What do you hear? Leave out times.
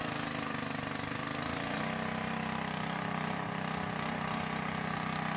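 Fish-feed pellet extruder driven by a small engine, running steadily under load.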